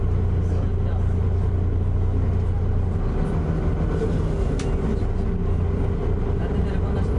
If Istanbul is an organism, the streets of Istanbul are the veins of the city. Its blood pressure is very low though. The vehicles are slow and bulky, the roads are often narrow and clogged. The bus, a major corpuscle, is waiting to get entirely packed with passengers, so that all capacities are fully in use. You will find a very complex and dense cell structure in the interior of the vehicle. Once you cannot move anymore, the bus may go on its way.